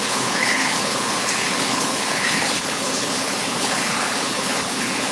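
Heavy rain falling steadily, a dense even hiss, with a few faint bird calls now and then.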